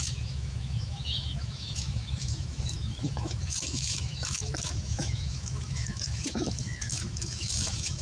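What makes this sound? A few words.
puppies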